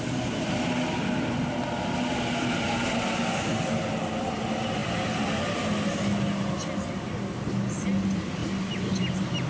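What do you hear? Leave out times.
Sydney Trains Waratah Series 1 electric train pulling into the platform and slowing to a stop: a steady electrical hum under a motor whine that falls in pitch as it slows.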